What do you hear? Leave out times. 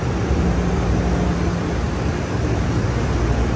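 Conveyor car wash tunnel equipment running: a steady rush of water spray and spinning cloth wrap brushes over a low, even machine hum.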